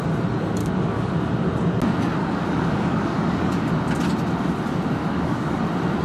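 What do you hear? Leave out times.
Steady cabin noise of a jet airliner cruising at altitude: an even, dull rush of airflow and engines.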